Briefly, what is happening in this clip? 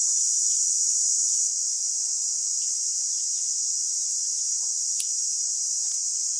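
Insect chorus: a steady, high-pitched buzzing drone that runs on with small jumps in level. A few faint clicks sound over it.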